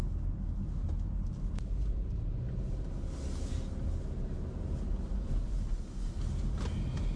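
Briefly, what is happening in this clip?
A car driving, heard from inside the cabin: a steady low road and engine rumble with a few faint ticks.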